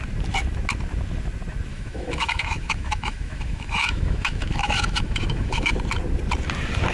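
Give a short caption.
Irregular sharp clicks and taps from handling a plastic bloodworm bunch-tier, over a steady low rumble.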